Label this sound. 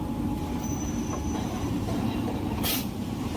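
bag sealer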